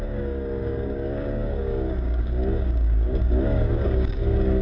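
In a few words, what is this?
outboard motor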